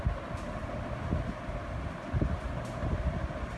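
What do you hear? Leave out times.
A steady low mechanical hum, like a fan or air conditioner running.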